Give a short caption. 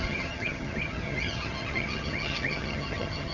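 Waterbirds calling.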